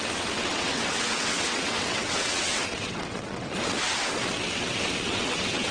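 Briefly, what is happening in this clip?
Freefall wind rushing over the camera's microphone.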